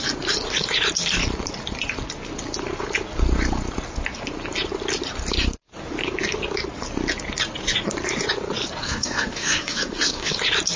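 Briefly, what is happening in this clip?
Kittens eating wet food: quick wet chewing and smacking clicks, with a low purring hum beneath.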